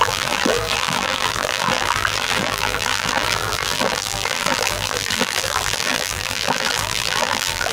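Wet squelching and sloshing of hands and feet working through soft mud and shallow muddy water, with a hoe digging into the wet mud, in many short, irregular splashes.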